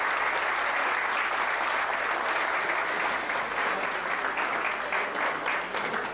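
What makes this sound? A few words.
applause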